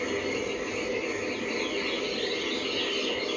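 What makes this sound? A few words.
insect chorus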